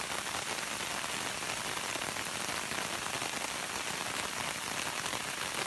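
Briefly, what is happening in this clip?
Steady rain falling in an even, unbroken hiss.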